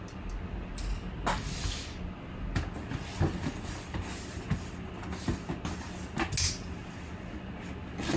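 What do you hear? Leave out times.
Cardboard box being cut open and unpacked by hand: scattered knocks, scrapes and rustles of cardboard.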